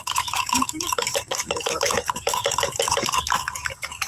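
Rapid, irregular clicks and taps of plastic water bottles and their screw caps being handled, with a few light clinks.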